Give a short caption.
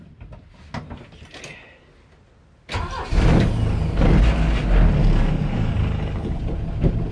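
A few sharp knocks and clicks from inside a classic Saab 900's cabin.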